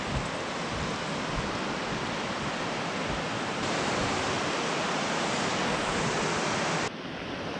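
Steady rush of river water flowing through a rocky canyon, a little louder from about halfway and dropping off suddenly near the end.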